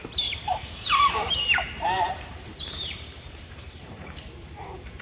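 Young long-tailed macaques screaming: a run of high, squealing calls that swoop down in pitch over a couple of seconds, one more arched squeal a little later, then fading away. They are the fear screams of juveniles fleeing a big adult male.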